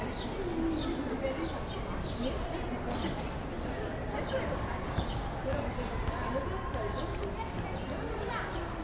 Del Buen Pastor Plaza, Donostia, Gipuzkoa, Espagne - Break a Bottle
Break a Bottle, city noise
Captation : ZOOM H6
Gipuzkoa, Euskadi, España